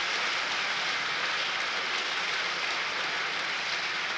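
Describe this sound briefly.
Large audience applauding.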